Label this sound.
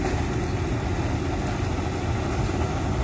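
truck engine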